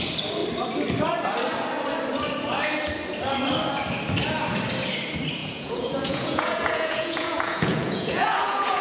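A handball match in a sports hall: the ball bounces on the hall floor while players' and spectators' voices call out over it.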